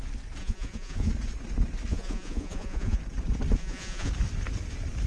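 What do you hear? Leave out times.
Mountain bike riding fast down a dirt singletrack covered in fallen leaves: tyres rolling and crunching over leaves and dirt, with the bike rattling and knocking irregularly over bumps. Wind rumbles on the microphone.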